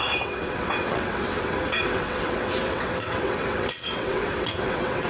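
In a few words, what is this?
hand tool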